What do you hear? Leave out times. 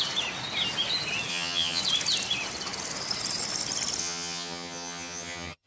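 Birds sing and chirp with many short calls and trills over a steady hiss of rushing water.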